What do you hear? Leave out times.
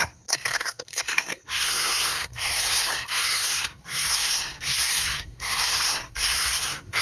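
A card rubbed back and forth over washi tape stuck on a paper sheet, burnishing it down.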